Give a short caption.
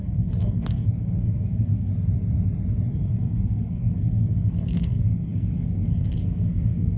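Orange tabby cat purring, a steady low flutter, with a few soft clicks of rustling fur or blanket.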